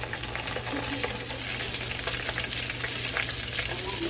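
Whole flour-dredged chicken deep-frying in a pot of hot oil, the oil sizzling steadily with many small crackling pops.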